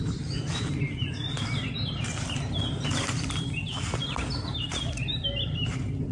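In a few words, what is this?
birds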